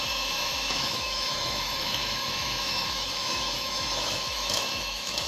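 Electric hand mixer running steadily with a constant motor whine, its beaters churning thick creamed cake batter in a glass bowl as an egg is beaten in.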